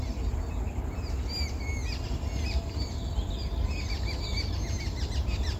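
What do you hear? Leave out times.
Small birds chirping in many quick, repeated short calls, over a steady low rumble.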